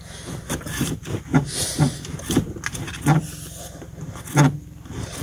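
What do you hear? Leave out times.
A car engine being cranked over on its starter in a cold start without catching.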